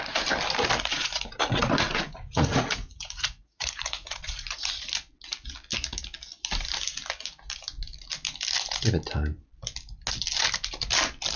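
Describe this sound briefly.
A cardboard trading-card hobby box being torn open by hand and its card packs unwrapped: irregular tearing, rustling and crinkling of cardboard and pack wrappers, with scattered sharp clicks and taps.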